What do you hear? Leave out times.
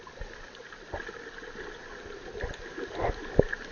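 Muffled underwater sound picked up by a submerged camera: water gurgling and sloshing, with scattered sharp clicks and knocks.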